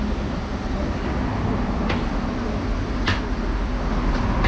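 Kitchen knife slicing tomatoes on a counter, the blade tapping the surface sharply three times, over a steady low rumble of background noise.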